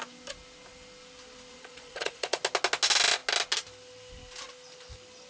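Hammer tapping a wooden dowel peg home through a half-lap joint: a quick run of about a dozen sharp taps, starting about one and a half seconds in and lasting under two seconds. It comes after a few light knocks of wood on wood near the start.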